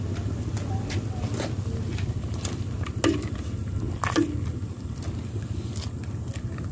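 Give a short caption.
A plastic ladle stirring clear spinach soup in a metal pot.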